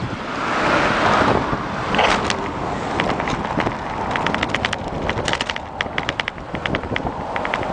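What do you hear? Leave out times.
Wind rushing over the microphone of a moving bicycle, with car traffic close alongside.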